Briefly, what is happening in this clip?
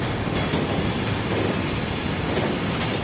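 A freight train's covered sliding-wall bogie wagons rolling past, with a steady rumble of steel wheels on the rails.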